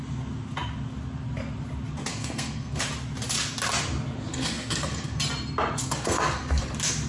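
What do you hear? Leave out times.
Kitchen handling sounds: a string of irregular knocks and clinks from dishes and utensils being moved, with a steady low hum beneath.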